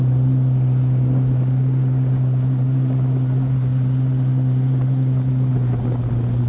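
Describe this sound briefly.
Personal watercraft engine running at a steady cruising pace, one constant pitch that holds throughout, over the rush of water and spray along the hull.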